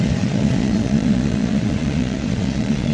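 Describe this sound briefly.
Empty centerbeam and bulkhead flatcars of a freight train rolling past, a steady rumble of steel wheels on rail.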